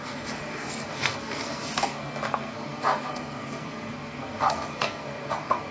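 Light clicks and taps of multimeter probe tips knocking against the metal terminals of an electric water heater's heating element while its continuity is checked, about a dozen sharp ticks at uneven intervals over a faint steady hum.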